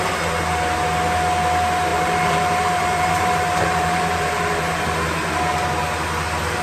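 Vacuum cleaner running steadily: a rushing of air with a steady whine over a low motor hum.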